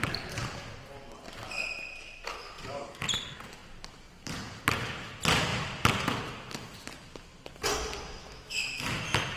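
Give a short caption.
A basketball being dribbled on an indoor gym court, with irregular bounces and short, high sneaker squeaks.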